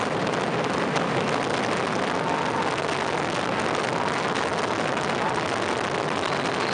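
Massed skyrockets (voladores) bursting overhead so thickly that their bangs merge into a continuous, steady rumble, with sharp cracks breaking through it.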